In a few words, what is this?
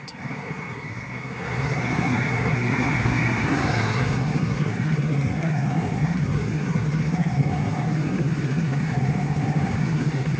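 crossing alarm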